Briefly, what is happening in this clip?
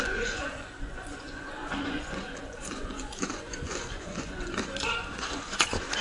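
A man gasping and spluttering without words, his mouth burning from Tabasco, in sitcom audio heard through a TV's speaker. Sharp crackles and clicks run all through it.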